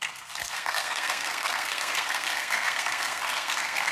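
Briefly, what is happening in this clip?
Audience applauding.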